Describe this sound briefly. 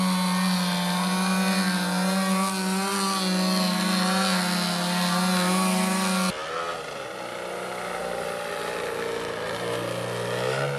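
Radio-controlled aerobatic model airplane's engine running.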